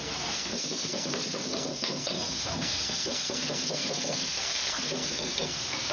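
Stir-frying in a wok: oil and food sizzle steadily while a metal ladle stirs, scrapes and knocks against the pan many times.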